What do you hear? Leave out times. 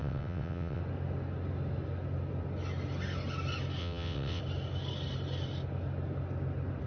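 Steady low rumble and hum of dam tailwater, with a few short whirring stretches from spinning fishing reels.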